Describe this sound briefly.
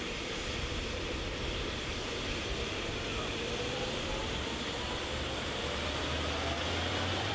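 Agusta A109 twin-turbine helicopter starting up on the ground: a steady low rotor thrum.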